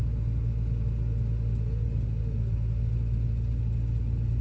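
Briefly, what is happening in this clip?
Engine and hydraulic drive of a large wire-rope winch running steadily: a deep, even drone with a faint higher whine that shifts slightly in pitch now and then, and a few light clicks.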